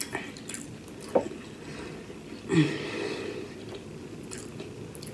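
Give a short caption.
Close-up chewing of a lobster volcano sushi roll.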